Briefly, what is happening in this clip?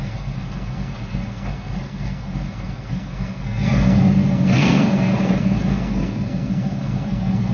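Cammed 6.0-litre LS V8 in a swapped Chevy Colorado idling through an aftermarket exhaust with turn-down tips.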